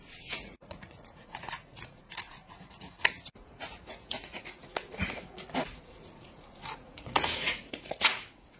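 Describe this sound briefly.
Hard crab shell being cut and cracked open by hand: irregular sharp cracks, snips and crunches.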